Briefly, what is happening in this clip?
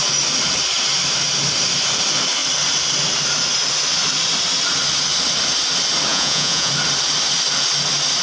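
A CNC vertical machining centre running a drilling program on a steel plate, with a steady hissing noise from the running spindle and coolant.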